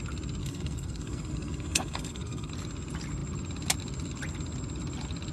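Small fishing boat's engine running steadily, with two sharp clicks about two seconds apart.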